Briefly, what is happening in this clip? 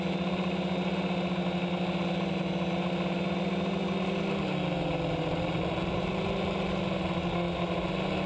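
F450 quadcopter's four brushless electric motors and propellers buzzing steadily, heard close up from the camera mounted on the craft.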